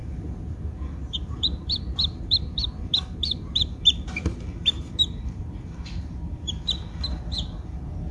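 Newly hatched chick peeping: a quick run of short, high peeps, about four a second, then a few scattered peeps.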